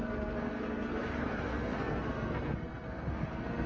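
Skid loader engine running steadily under load while pushing snow, with a brief dip in level about three seconds in.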